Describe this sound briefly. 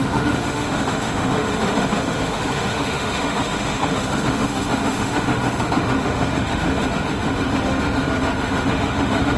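Metal lathe running steadily, a steel shaft spinning in its chuck: an even mechanical hum with a few held pitches.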